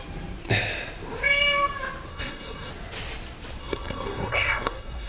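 A cat meowing three times, short meows a second or two apart, the middle one the clearest. A short burst of noise near the end.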